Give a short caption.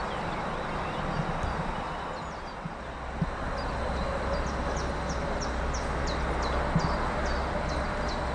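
Railway station ambience with a train moving away in the distance.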